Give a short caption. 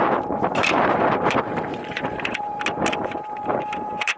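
Wind buffeting the microphone, with scattered sharp knocks and scrapes as a sheet of AdvanTech subfloor panel is set down on wooden floor joists and walked across.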